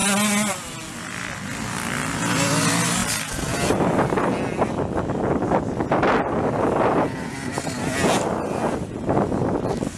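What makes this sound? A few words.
motorcycle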